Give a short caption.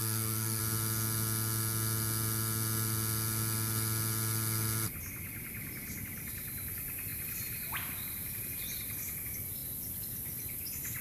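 Cycplus AS2 Pro Max mini electric tyre inflator running on a motorcycle's rear tyre valve.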